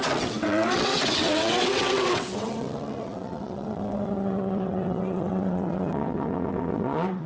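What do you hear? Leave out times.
Mazda RX-7 FD with a 20B three-rotor rotary engine making a drag-strip pass. The engine is revved up and down several times in quick succession.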